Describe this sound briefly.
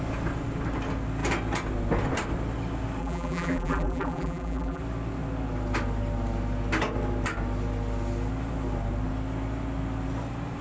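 Hitachi long-reach excavator's diesel engine and hydraulics running steadily under load as the boom swings and the bucket digs.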